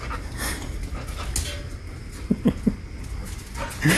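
Border collie-type dog panting quietly, with three short whimpers in quick succession about two and a half seconds in.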